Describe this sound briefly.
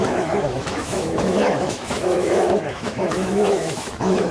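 A dog growling in repeated bouts as it grapples with and bites at a man on the ground.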